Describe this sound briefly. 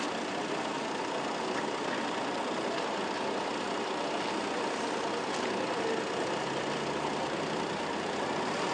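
Steady city street noise, a constant hum of traffic.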